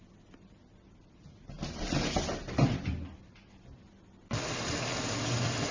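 A short burst of rustling and knocking, then about halfway through a sudden switch to a steady rush of running water, as from a shower or tap.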